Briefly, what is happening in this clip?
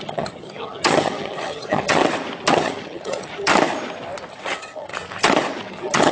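Gunfire from a competitor shooting a practical 3-gun stage: sharp shots fired in quick strings and pairs, spread through the whole run, with short pauses between strings.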